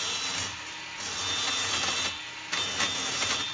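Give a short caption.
Flex-shaft rotary tool with a burr grinding the transfer port of a chainsaw cylinder, run at about half speed so it cuts smoothly without chattering. A steady high grinding whine.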